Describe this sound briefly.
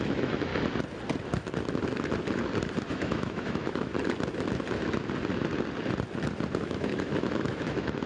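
Aerial fireworks display.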